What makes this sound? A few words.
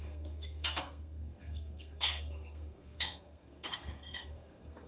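chopsticks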